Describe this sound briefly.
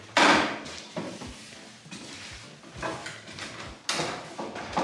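Wooden folding attic ladder being unfolded and climbed: irregular knocks and clatter of its wooden sections and treads.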